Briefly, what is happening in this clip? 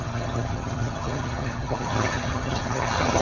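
Soft trickling water from a television playing a fish video, over a steady low hum.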